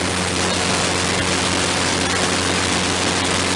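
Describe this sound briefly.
Engine of the MudSkipper, a small wing-in-ground-effect craft, running steadily at cruise as it flies low over the water. A steady hum sits under a heavy rush of wind across the microphone.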